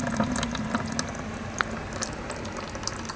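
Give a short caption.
Melted beeswax trickling and dripping from the spout of a homemade steam wax-melter drum into a bucket.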